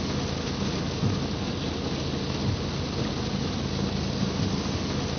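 Heavy tropical downpour falling on a car's roof and windshield, heard from inside the car as a loud, steady rain noise.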